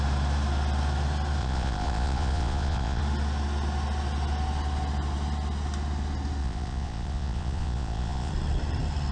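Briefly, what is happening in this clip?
Kubota tractor's diesel engine running steadily at a constant low speed, its deep engine note even throughout.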